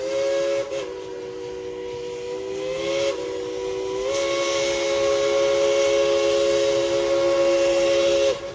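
Steam whistle of Tweetsie Railroad's narrow-gauge steam locomotive No. 190 blowing one long blast of several notes together, its pitch bending up a few times, then cutting off suddenly near the end. A faint rhythmic hiss follows and fades.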